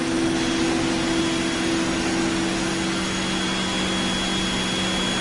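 Cone calorimeter's gas-sampling pump and exhaust fan running: a steady hum with a rush of air. A faint high whine comes in about one and a half seconds in.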